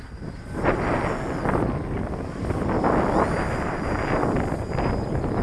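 Gusty wind buffeting the microphone, with a faint high whine from a radio-controlled model airplane's motor flying overhead, its pitch shifting about three and a half seconds in.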